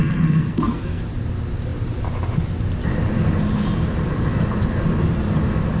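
Steady outdoor background noise, like distant traffic, from a video's soundtrack played over a hall's speakers, with a single click about half a second in.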